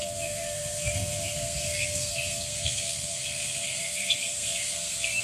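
Small birds chirping in many short, high notes over the faint, steady lingering ring of a wind chime's tones. A few low rumbles come and go in the first second or so.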